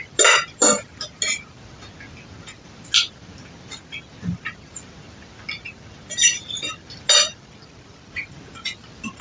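Metal fork clinking and scraping against a ceramic plate while eating: a few sharp clinks, two close together about half a second in and more spread through the rest, with faint small clicks between.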